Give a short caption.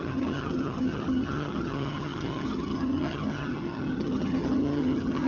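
Dirt bike engine being ridden on a woods trail, revving up and down over and over, its pitch rising and falling with the throttle and gear changes.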